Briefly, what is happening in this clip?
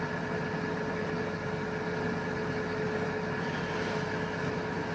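A steady mechanical hum holding a few constant tones.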